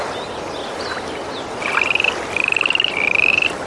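Frogs calling in a marsh: faint background at first, then from about two seconds in, four short, high, rapidly pulsed trills, one after another.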